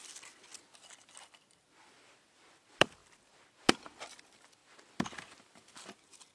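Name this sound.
hatchet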